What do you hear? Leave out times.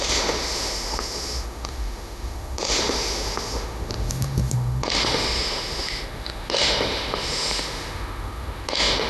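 Aerial fireworks bursting.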